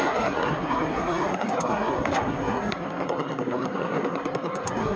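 Fireworks going off in a dense, continuous rapid crackling and popping, very loud, with sharper cracks standing out now and then.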